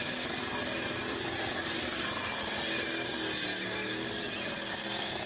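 Car engine revving hard and held at high revs over a dense rushing noise.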